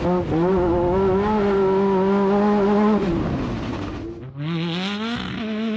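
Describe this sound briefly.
Off-road race buggy's engine at high revs, its pitch rising and falling as the throttle opens and closes through turns. The sound breaks off and changes abruptly several times where separate passes are joined.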